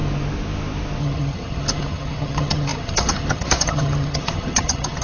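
Typing on a laptop keyboard: irregular key clicks that start about two seconds in, some struck harder than others.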